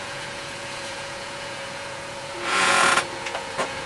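A wide flat watercolour brush dragged across paper: one short scratchy swish about three seconds in, followed by a couple of faint ticks. A faint steady hum runs underneath.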